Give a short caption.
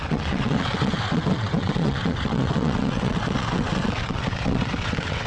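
Kerala temple-festival fireworks (vedikkettu) going off in a rapid, unbroken barrage, the blasts running together into a dense continuous crackle and boom.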